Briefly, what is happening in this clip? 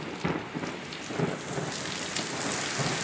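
Heavy rain pouring down steadily, with thunder rumbling.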